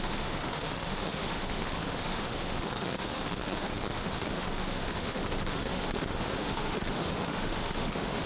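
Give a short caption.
Onboard audio of an RC jet in flight: a steady rushing hiss of airflow and electric ducted fan.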